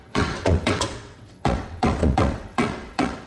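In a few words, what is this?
mallet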